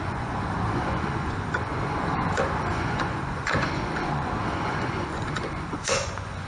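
Sharp metal clicks of snap-ring pliers and a steel snap ring being worked onto the splined end of a golf cart rear axle, three clicks spaced a second or two apart, the loudest near the end as the ring clips into its groove to hold the axle bearing in place. A steady low hum sits under them.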